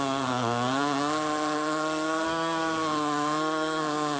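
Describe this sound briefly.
Ported Husqvarna 268 XP two-stroke chainsaw cutting through a large log at full throttle, its engine pitch sagging as the chain loads up in the cut and climbing back again, over and over.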